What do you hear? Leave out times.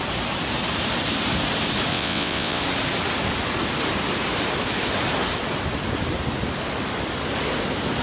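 Heavy storm surf breaking on a stony shore and concrete breakwater.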